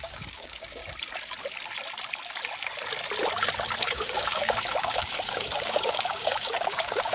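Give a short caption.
Water trickling and dripping off a rock ledge into a hot spring pool, many small splashes running together into a steady patter.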